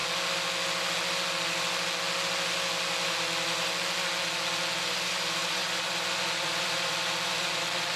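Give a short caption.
XK X380 quadcopter's motors and propellers whirring steadily in flight, heard from on board, over a strong hiss of rushing air.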